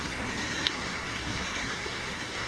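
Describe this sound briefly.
Melting glacial ice of Hansbreen crackling and fizzing: a steady hiss dotted with scattered sharp clicks and pops.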